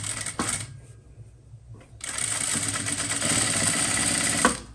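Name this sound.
sewing machine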